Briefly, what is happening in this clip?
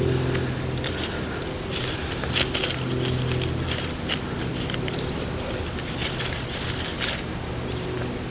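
Knife cutting through a toasted sandwich.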